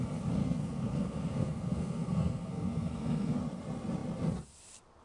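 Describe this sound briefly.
Axe body-spray aerosol can sprayed through a flame as a makeshift flamethrower.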